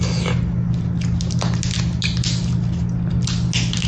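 Lobster tail shell cracking and crackling as it is pulled apart by hand to pick out the meat: a run of irregular sharp snaps and clicks, the loudest near the end, over a steady low hum.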